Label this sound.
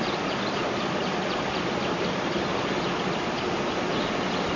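background noise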